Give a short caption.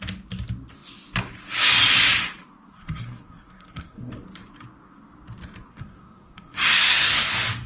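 Lego Technic plastic parts clicking and rattling as the car lift's arms are adjusted by hand.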